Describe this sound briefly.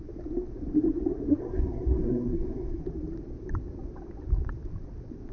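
Muffled water noise picked up by a submerged camera: a low, dull rumble with scattered bubbling.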